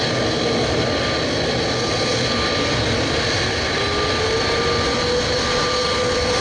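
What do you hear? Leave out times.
Boeing 777's twin GE90 jet engines spooling up for takeoff.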